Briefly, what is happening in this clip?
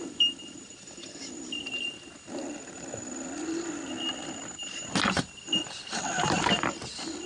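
Axial SCX10 RC rock crawler with a Novak Ballistic 18.5-turn brushless motor, its motor whine rising and falling with the throttle as it crawls over rock.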